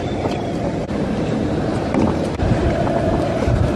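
Low, steady outdoor rumble with a faint hiss, and one sharp click a little over two seconds in.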